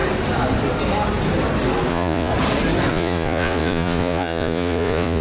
Aarau, Pelzgasse, evening, Schweiz - Pelzgasse1
Continuation of the evening walk through the quiet streets of Aarau, some talks, some water.
Aarau, Switzerland, 28 June